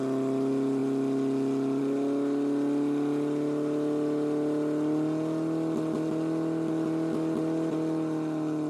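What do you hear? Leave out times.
Fire-sport portable pump engine running at full revs while pumping water to the hose jets.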